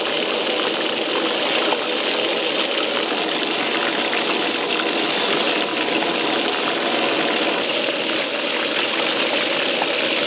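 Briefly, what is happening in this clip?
Flying fish deep-frying in a wok of hot oil: a steady sizzle and crackle of bubbling oil.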